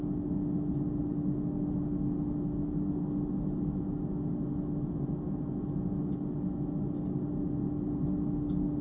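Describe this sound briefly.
Steady cabin noise of an Airbus A310-325 taxiing, its turbofan engines at idle: a constant droning hum with a low rumble underneath.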